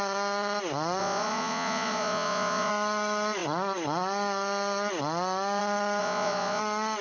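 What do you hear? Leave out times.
Two-stroke petrol chainsaw cutting into a large tree trunk.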